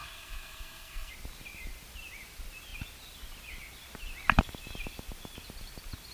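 Small birds chirping faintly in short high calls. About four seconds in there is a sharp knock, then a run of quick light ticks lasting about two seconds.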